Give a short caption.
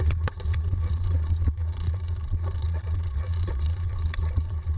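Wind buffeting the microphone of a handlebar-mounted action camera on a mountain bike descending a rough dirt trail, a heavy steady rumble. Frequent sharp knocks and rattles come from the bike as it runs over the bumpy ground.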